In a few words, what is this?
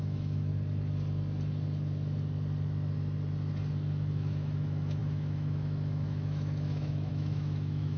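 wood chipper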